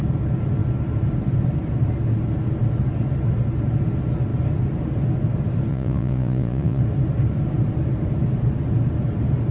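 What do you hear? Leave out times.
Steady low drone of engine and airflow noise heard inside the passenger cabin of a Boeing 787-9 Dreamliner, with a faint steady high tone and a few faint clicks.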